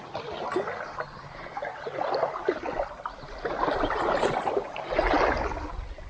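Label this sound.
water splashing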